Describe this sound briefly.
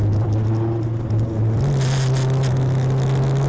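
Legend race car's Yamaha four-cylinder motorcycle engine running hard, its pitch climbing and falling in long sweeps as it laps.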